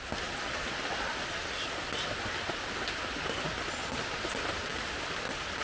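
Steady hiss with a handful of sharp ticks at irregular intervals.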